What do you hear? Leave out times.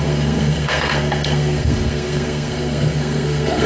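Steady hum of an electric fan.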